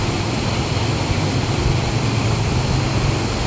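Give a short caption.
Heavy rain pouring steadily onto a wet street and pavement, a constant hiss.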